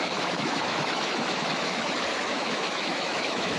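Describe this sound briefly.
Shallow rocky stream rushing steadily over stones, a constant even wash of water.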